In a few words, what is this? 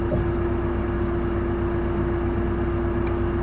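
hum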